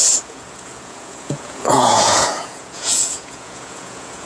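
A man straining with effort, breathing out hard in short bursts. The loudest, about two seconds in, is a voiced grunt, and a light click comes just before it.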